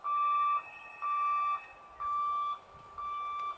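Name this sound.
level crossing alarm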